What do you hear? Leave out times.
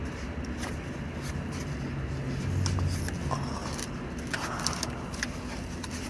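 Cardboard shipping box being pried and torn open by hand: scattered scrapes, rustles and clicks of the cardboard flaps.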